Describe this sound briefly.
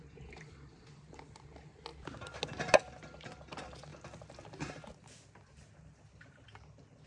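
Glass jars knocking and clinking as they are handled and set into a pot of water, with some splashing between the knocks.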